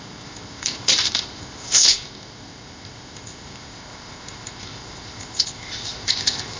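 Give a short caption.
Scattered soft clicks and brief rustling noises at irregular intervals over a quiet background, a dozen or so in all.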